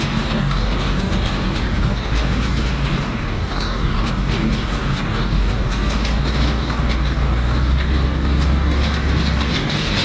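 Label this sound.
truck engine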